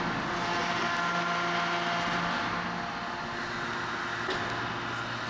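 A 2500-ton hot forging hydraulic press and its forging manipulator at work: a steady machinery drone with a few held tones, and one sharp knock about four seconds in.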